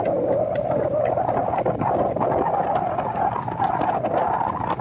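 A bull pulling a cart at a trot on a paved road: hooves clopping and the cart clattering several times a second, over a steady wavering drone.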